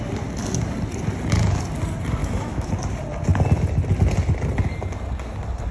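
Wheeled suitcase rolling over stone paving, its wheels clattering in quick irregular knocks at the paving joints.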